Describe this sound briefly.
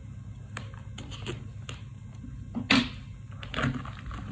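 Clear plastic shrink-wrap on a cardboard phone box being slit with a small knife and peeled off: scattered sharp ticks and scratches.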